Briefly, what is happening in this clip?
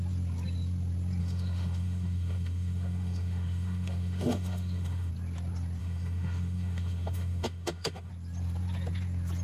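Sharp, irregular knocks of a hatchet striking a bolo-type blade laid on green bamboo poles to split them, sometimes in quick runs of three to five blows. A steady low hum runs underneath.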